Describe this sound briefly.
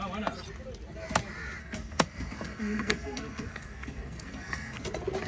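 Long fish-cutting knife chopping through diamond trevally pieces onto a wooden chopping stump.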